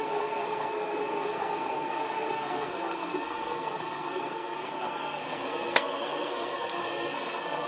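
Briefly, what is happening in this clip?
Milling machine driving a slitting saw through a metal block held in a vise: a steady machine hum with the saw cutting.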